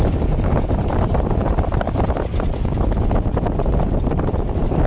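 Wind buffeting the microphone over vehicle road noise on a moving ride: a loud, steady rumble. A thin, steady high tone comes in near the end.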